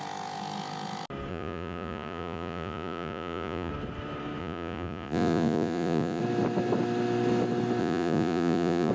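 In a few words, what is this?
outboard motor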